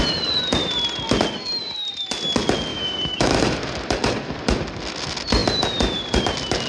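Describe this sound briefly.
Fireworks display: a rapid, continuous barrage of bangs from shells bursting overhead.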